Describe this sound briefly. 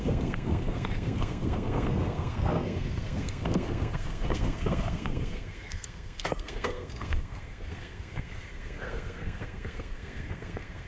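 Wind buffeting the microphone of a camera riding on a 2018 Specialized Kenevo electric mountain bike, over a steady rumble of tyres on a dirt and gravel trail. Frequent short knocks and rattles come from the bike jolting over bumps.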